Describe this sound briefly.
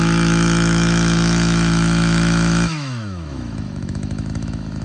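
Mitsubishi TL23 23cc two-stroke brush cutter engine running.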